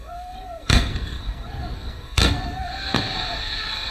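Aerial firework shells bursting overhead: two loud booms about a second and a half apart, then a smaller bang, with a high hiss lingering after the second boom.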